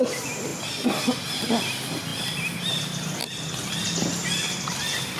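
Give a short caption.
Forest ambience: a steady high insect buzz.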